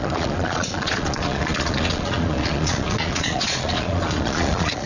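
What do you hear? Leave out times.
Chocolate Labrador chewing and crunching grilled shark fillet, a dense run of wet, crackling chewing clicks, with licking and nosing at the plate.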